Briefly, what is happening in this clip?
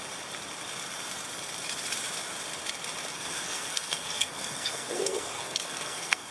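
Chicken sizzling on the wire grate over a charcoal shichirin: a steady frying hiss with scattered sharp pops and crackles.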